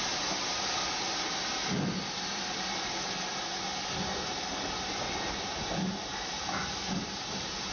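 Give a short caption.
GWR Castle Class steam locomotive pulling away with its train: a steady hiss of steam and running noise.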